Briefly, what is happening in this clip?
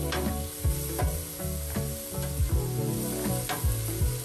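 Thinly sliced flank steak sizzling steadily on a hot Blackstone flat-top griddle. A metal spatula scrapes and clicks against the steel cooking surface again and again as the meat is stirred and turned.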